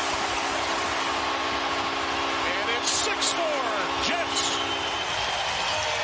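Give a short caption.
Arena goal horn sounding a steady multi-tone chord over a cheering, clapping crowd.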